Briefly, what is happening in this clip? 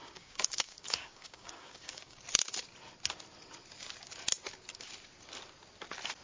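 Dry leaves and twigs crackling and snapping as they are handled and dropped onto the ground, a run of irregular sharp clicks.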